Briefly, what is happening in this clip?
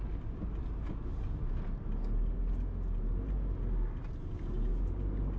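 Steady low rumble of a car's engine and tyres while driving through city streets, heard from inside the cabin.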